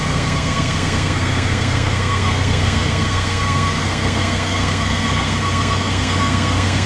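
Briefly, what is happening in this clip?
Schäffer 9530T telescopic wheel loader's diesel engine idling steadily, a low even hum with a thin steady high-pitched whine over it.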